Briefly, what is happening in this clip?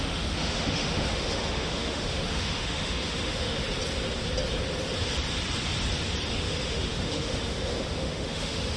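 Steady rain on a city street: an even hiss over a constant low rumble, with a steady hum underneath.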